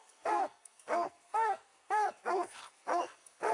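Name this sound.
dog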